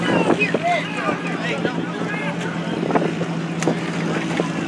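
A sport compact dirt-track race car's engine idling steadily at low revs, with faint voices and a few small clicks over it.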